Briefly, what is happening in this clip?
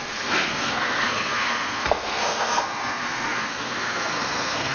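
Vacuum cleaner running, its hose's brush nozzle held against a cat's fur: a steady rushing hiss of suction that swells and dips as the nozzle is moved and covered.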